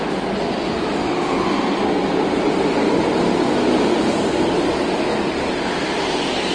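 Several go-karts running around an indoor track, their engines making a steady, dense drone that echoes through the large hall. It grows slightly louder as one kart passes close, about four seconds in.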